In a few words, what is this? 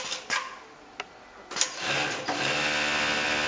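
sewing machine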